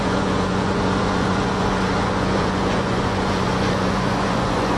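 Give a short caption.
A heavy diesel engine running at a steady speed, a constant low drone with a regular throb beneath it, typical of construction machinery such as an excavator working at the site.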